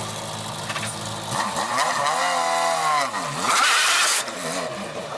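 Radical SR8LM's V8, built from two Suzuki Hayabusa motorcycle engines, idling steadily, then revved as the car pulls away. The revs climb and fall, with a loud burst of revs about four seconds in before the engine settles.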